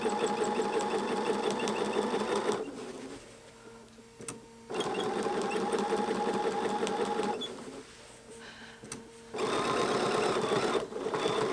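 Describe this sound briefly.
Sewing machine stitching through a quilt with a walking foot, running in several starts and stops with short pauses between them. Thin steady tones ride on the machine sound: the walking foot squeaks a little, which the quilter blames on the fluffy wool batting, since oiling and cleaning out the fuzz have not cured it.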